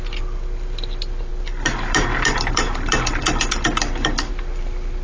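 A quick run of small irregular metallic clicks and rattles lasting about two seconds, from hands working at a metal lathe after the bore is measured, over a faint steady hum.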